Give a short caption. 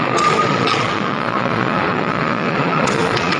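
Air hockey game.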